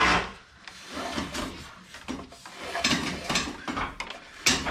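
Electrical cable being pulled through drilled holes in timber studwork, rubbing against the wood and the other cables in several scraping pulls.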